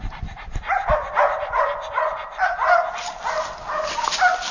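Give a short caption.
Hunting laikas barking at bay at a wounded bear.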